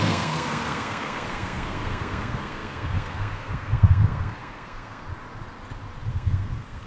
Penn Grove Rd, Hereford, UK - Birds battling traffic
Birds struggling to be heard over traffic.
England, United Kingdom, 28 December 2019, 17:00